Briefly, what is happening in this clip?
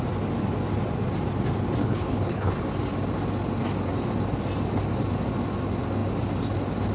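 Induction hob whining at a steady high pitch as it heats a frying pan.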